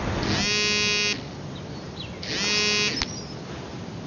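Smartphone in a belt-clip holster vibrating on an incoming call: two buzzes, each under a second, about two seconds apart, with a short click just after the second.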